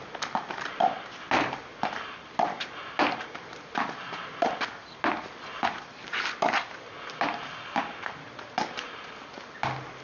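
A child's small plastic racket hitting a ball against a wall. It makes a steady series of sharp knocks, about two a second, as the ball strikes the racket, the wall and the paving.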